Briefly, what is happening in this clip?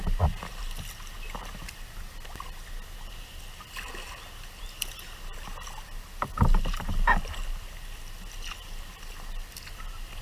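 Water lapping and sloshing against a Tempest 170 sea kayak's hull, heard close from its deck, over a low steady rumble, with a few irregular louder slaps.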